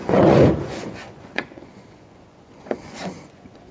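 A BLUETTI Elite 100 V2 portable power station being handled and switched on: a shuffling rub as the unit is turned, then two sharp clicks of its buttons being pressed. Near the end, a faint steady tone begins as the unit boots.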